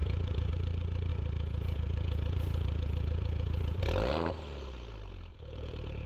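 Exhaust of a 2013 Mini Cooper S's turbocharged 1.6-litre four-cylinder, idling steadily and then blipped once about three and a half seconds in: the revs jump briefly, fall away, dip for a moment and settle back to idle.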